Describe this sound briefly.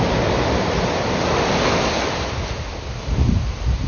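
Sea surf washing in two slow swells.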